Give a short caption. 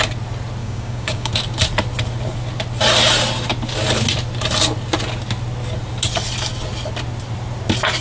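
Sheet of scrapbook paper being handled and slid across a Fiskars paper trimmer: rustling and scraping in two longer stretches, with scattered sharp clicks and taps, over a steady low hum.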